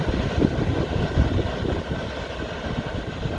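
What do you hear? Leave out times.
A freight train of telescopic-hood wagons behind an ET22 electric locomotive rolls past at close range in a loud, steady rumble of wheels on rail.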